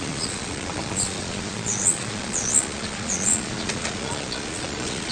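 A small bird chirping faintly outdoors: thin, high chirps repeated every half second or so, over a low background hum. A light knock near the end.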